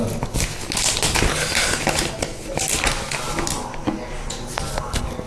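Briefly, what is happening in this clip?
Clear plastic bag crinkling and rustling as it is handled.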